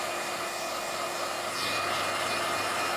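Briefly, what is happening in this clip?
iTeraCare terahertz wand's built-in fan blowing steadily, an even rush of air with a low hum and a high whine.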